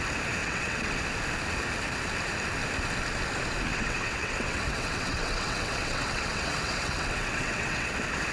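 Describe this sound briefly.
Steady rush of a rocky trout stream's rapids, white water pouring over a bedrock ledge.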